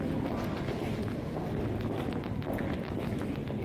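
Footsteps on a hard floor in an indoor shopping arcade, a run of short sharp steps over the steady background noise of the concourse.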